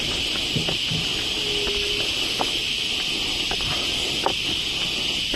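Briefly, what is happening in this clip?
Steady high-pitched insect chorus buzzing without pause, with a few faint sharp clicks.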